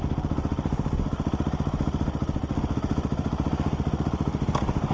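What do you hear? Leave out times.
Off-road enduro motorcycle engine running under way over rough ground.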